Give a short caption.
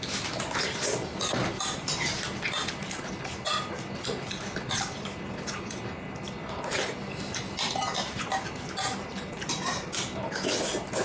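Metal spoon clinking and scraping against a metal bowl while eating, in irregular clinks, a few of them louder than the rest.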